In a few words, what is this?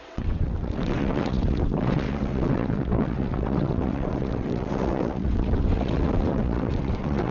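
wind noise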